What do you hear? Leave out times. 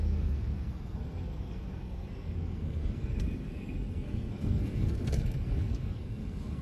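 Shuttle van driving, heard from inside the cabin.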